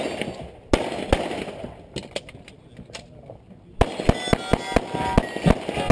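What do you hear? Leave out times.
Handgun shots fired in quick strings during a practical pistol stage.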